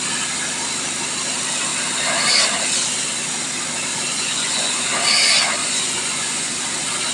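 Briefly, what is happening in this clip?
High-pressure water jet blasting paint off a steel railway coach with a steady hiss, over the steady drone of the jet pump unit running.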